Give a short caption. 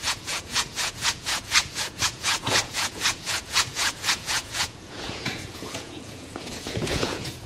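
Hands rubbing briskly over the skin of a bare foot during a massage.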